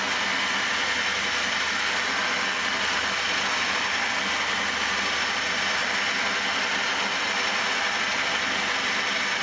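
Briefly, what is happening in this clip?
Milling machine running steadily with a small drill bit in its chuck, drilling holes in a thin brass strip.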